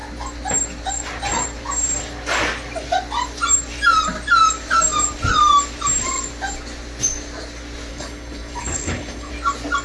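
Four-week-old American bully puppy whimpering: a run of short, high, falling whines, thickest in the middle, with a few more near the end.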